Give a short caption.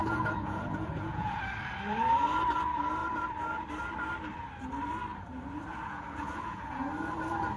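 Car tyres screeching almost without a break as cars spin in sideshow donuts, with engines revving underneath.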